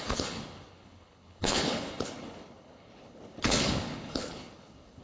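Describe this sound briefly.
A repeating aerial firework fires shot after shot into the sky.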